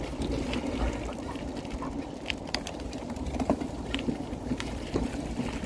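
Bicycle riding over a dirt and gravel trail: steady tyre noise with a low rumble, and scattered sharp clicks and rattles.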